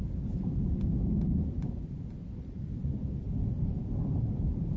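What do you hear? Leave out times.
Thunder rolling from a strong thunderstorm with near-constant lightning.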